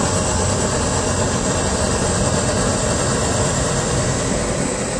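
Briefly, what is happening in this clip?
Brass kerosene pressure stove burning.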